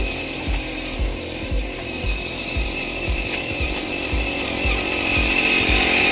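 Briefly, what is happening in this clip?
Small gas engine of a walk-behind core aerator running steadily.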